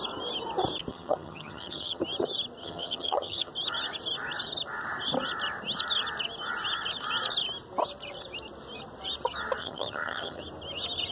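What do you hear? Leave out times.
Guinea fowl keets peeping: a dense, continuous run of short, high chirps, with occasional sharp clicks.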